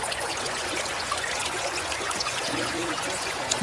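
Steady rush of running creek water, with a few faint clicks.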